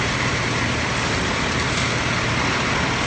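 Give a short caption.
Fire trucks' diesel engines running steadily at a fire scene, a constant low drone under an even outdoor hiss.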